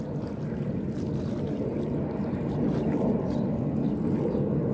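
Steady low rumble of a Skjold-class fast missile boat running at high speed far out across the water. It is an even, unpitched noise that holds level throughout.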